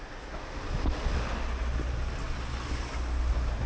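Wind rumbling on a handheld camera's microphone, with the hiss of a car driving past on the street, building over a few seconds and peaking near the end; one faint click about a second in.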